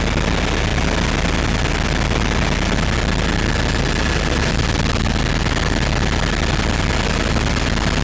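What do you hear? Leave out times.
Helicopter cabin noise in flight: the steady, dense din of the rotor and engine with a heavy low rumble, a rapid rotor chop, and a faint steady high whine.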